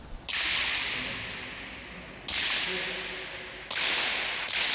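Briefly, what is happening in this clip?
Hand-pelota balls being struck and smacking off the frontón walls while the players try out balls to choose a new one. About a dozen sharp cracks come at uneven intervals, each trailing a long echo in the empty court.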